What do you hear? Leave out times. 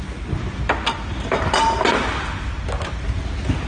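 Scattered sharp clicks and metallic knocks as a labelled aluminium aerosol can is handled at a manual labelling machine.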